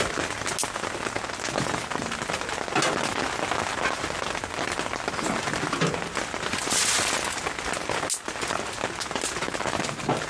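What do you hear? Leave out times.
Steady rain pattering on a hot tent's fabric, with irregular sharp crackles and pops from wood burning in the tent's stove.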